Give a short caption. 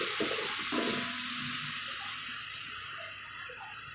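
Lemon juice mixed with turmeric sizzling and hissing in hot tempering oil in a kadai.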